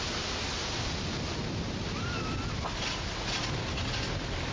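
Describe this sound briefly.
Wind buffeting the microphone: a loud, steady rushing noise with a heavy low rumble.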